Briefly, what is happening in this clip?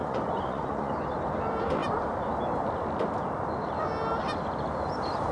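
Waterfowl calling.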